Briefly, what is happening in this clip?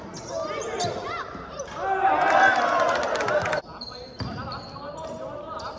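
A basketball bouncing on a gym court floor during play, the bounces echoing in a large hall.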